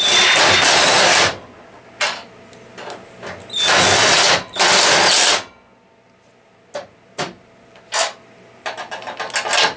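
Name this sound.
impact driver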